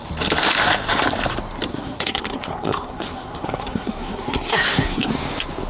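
A plastic snack bag crinkles as a hand reaches in, followed by small crunches as a mouthful of dry fruity cereal pieces is chewed. Throughout there are many sharp little clicks and rustles, denser in the first second or so.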